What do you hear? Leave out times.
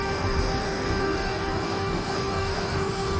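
Model airplane's motor and propeller running steadily in flight, heard from the plane's onboard camera over a rush of air noise.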